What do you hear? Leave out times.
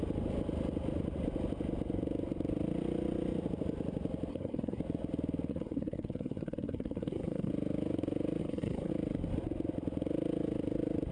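Dirt bike engine running steadily under throttle while riding a trail, its note shifting as the rider works the throttle.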